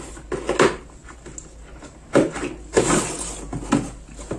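Handling sounds of the drone's box being opened and its contents taken out: a few sharp knocks and a scraping rustle about three seconds in.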